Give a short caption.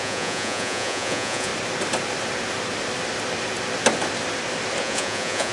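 A few light clicks and taps of small metal parts being handled and fitted.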